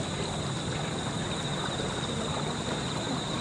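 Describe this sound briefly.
Steady outdoor background.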